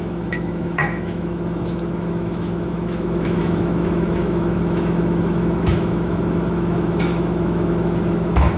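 Microwave oven running with a steady hum while it cooks, with a sharp click about a second in and a louder knock near the end.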